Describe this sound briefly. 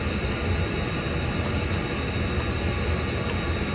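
Steady low hum and faint hiss.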